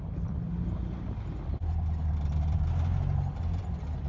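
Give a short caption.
1965 Volkswagen Beetle's air-cooled flat-four engine running under load on a dirt trail.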